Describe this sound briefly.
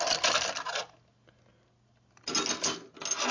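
Loose steel bolts, studs, nuts and washers clinking and clattering against each other and a steel parts tray as a hand rummages through them, in bursts with short pauses.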